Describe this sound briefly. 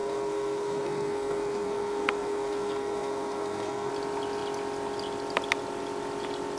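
A steady mechanical hum or whine held on one pitch.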